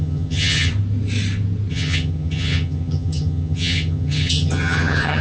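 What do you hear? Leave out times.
Double-edge safety razor (Razorine Flatboy with a Kai blade) scraping stubble on the neck.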